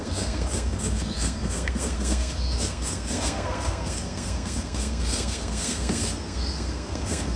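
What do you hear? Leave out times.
Brustro blue coloured pencil scratching on sketchbook paper in many quick, short strokes, over a steady low hum.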